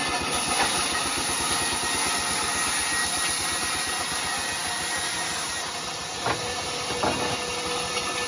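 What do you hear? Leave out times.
Sawmill band saw running and ripping planks lengthwise: a steady hiss of the blade cutting through wood, with a few sharp knocks.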